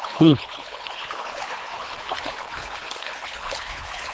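Creek water running steadily over stones. A person's voice gives one short hum about half a second in.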